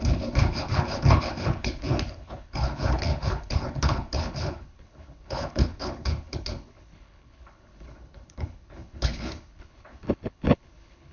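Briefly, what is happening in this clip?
Hacksaw cutting a metal spindle, rapid back-and-forth strokes.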